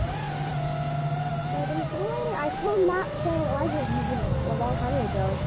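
Electric motors and propellers of an FPV quadcopter heard from its onboard camera: several whining pitches rising and falling together as the throttle changes through the chase, over a low steady hum.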